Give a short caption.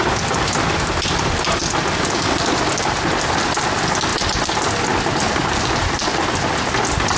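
Heavy rain pouring steadily.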